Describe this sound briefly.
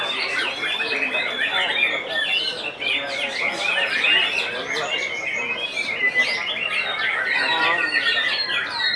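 White-rumped shamas (murai batu) singing continuously, several birds' fast, varied songs overlapping into a dense chorus of whistles, trills and harsh notes.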